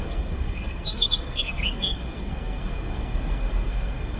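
A small bird chirping a short, quick phrase of high notes about a second in, over a low steady background rumble.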